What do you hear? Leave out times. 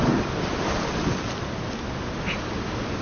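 Ocean surf breaking and washing over a rocky reef shoreline: a steady rush of water.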